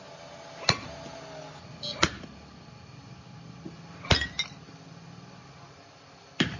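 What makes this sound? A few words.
scrap metal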